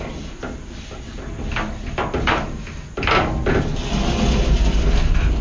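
A microfiber window cloth is rubbed in quick strokes across a textured glass shower door, making a series of short rubbing swipes that come thickest about halfway in. In the second half a low rumble runs underneath.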